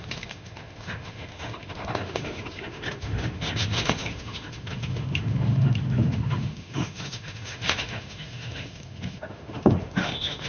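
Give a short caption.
Labrador puppy panting as it plays, with its paws slapping and splashing through shallow puddles on wet concrete in a quick, irregular run of short strokes.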